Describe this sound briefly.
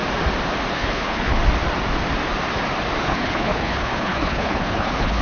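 Steady hiss of surf washing on a sandy beach mixed with wind on the microphone, with a couple of brief low wind bumps.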